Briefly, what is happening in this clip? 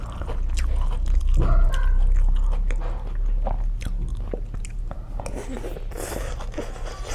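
Close-miked eating sounds: crunchy biting and chewing of chicken salad with sliced raw onion and yellow rice, a steady run of short crisp clicks.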